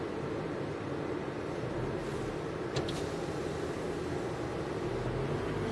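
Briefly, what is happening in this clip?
Steady engine and road noise of a car driving slowly, heard from inside the cabin.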